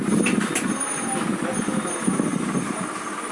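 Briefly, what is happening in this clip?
Demy-size sheet-fed offset printing press running steadily.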